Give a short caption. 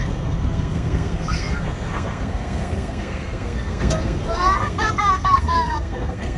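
Steady low engine rumble of a farm trailer ride on the move.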